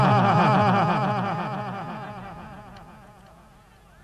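A commentator's voice over a PA system's echo effect: his last word repeats over and over in quick succession and fades away over about three seconds, leaving near silence.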